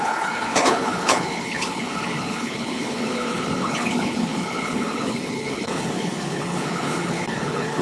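Sawmill machinery running steadily: an even hum with a constant high whine, and a few sharp wooden knocks about a second in and again near the end.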